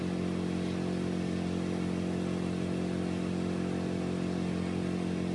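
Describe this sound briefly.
Small gasoline engine of a pressure-washing rig running steadily at a constant speed.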